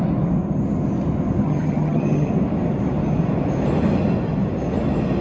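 Kyiv Metro train running past through the tunnel: a loud, steady rumble of wheels on rails, with brief high squeals from the wheels now and then.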